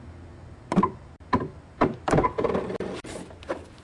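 Table giving sharp knocks and taps, about six in all, bunched into a quick cluster around the middle.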